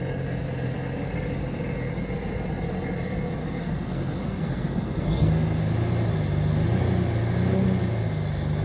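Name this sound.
jet ski engine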